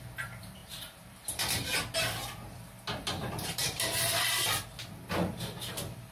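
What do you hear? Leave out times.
A wire-mesh frying strainer scraping and clinking against an aluminium wok as fried peanuts are scooped out and tipped into a colander, in several short bursts, over a steady low hum.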